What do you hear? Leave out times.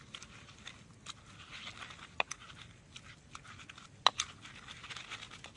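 Wooden pestle pounding red chilies and garlic in a small wooden mortar: sharp, hollow wooden knocks at an irregular pace.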